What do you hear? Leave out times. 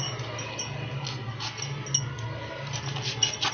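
A kitchen knife cutting cauliflower florets from the stalk on a plastic chopping board: scattered crisp snaps and taps, over a steady low hum.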